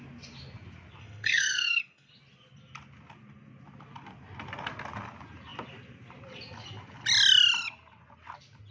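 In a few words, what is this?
parakeet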